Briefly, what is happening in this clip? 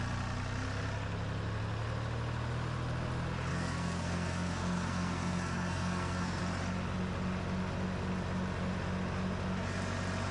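Fiat Someca 500 tractor's diesel engine running steadily while pulling a plough through soil.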